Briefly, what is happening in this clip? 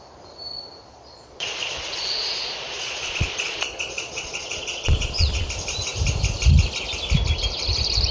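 Woodland ambience.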